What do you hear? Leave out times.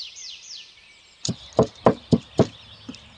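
Small birds twittering throughout.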